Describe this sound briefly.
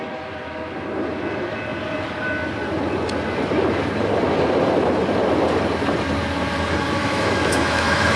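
Horn of a BNSF freight locomotive sounding for a road crossing.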